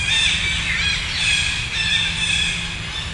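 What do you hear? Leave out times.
Birds calling.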